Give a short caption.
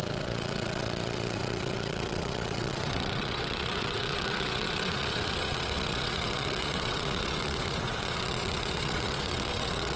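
97cc Baja mini bike's small single-cylinder engine running steadily while riding, its pitch rising and falling slightly as the throttle changes, with wind noise rushing over the microphone.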